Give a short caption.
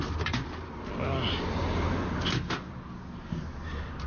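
Heavy truck diesel engine idling steadily, with a few sharp clicks and knocks as air-line couplings and electrical leads are handled.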